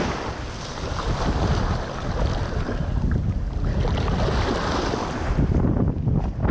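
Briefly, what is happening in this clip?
Surf washing up and around the microphone at the waterline in two surges, with heavy wind buffeting on the microphone.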